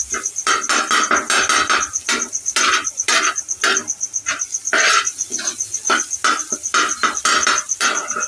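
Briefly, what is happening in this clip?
Metal spatula clattering and scraping on a tawa griddle as the egg tikki mixture is chopped and stirred.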